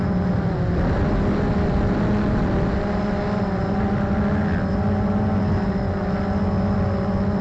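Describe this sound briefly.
Battery-powered drone's electric motors and propellers whining steadily, heard loud through its own onboard camera.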